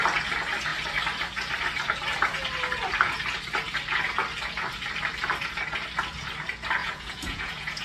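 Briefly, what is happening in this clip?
Hot oil sizzling steadily in a pot on the stove as broccoli deep-fries, with scattered small pops and crackles.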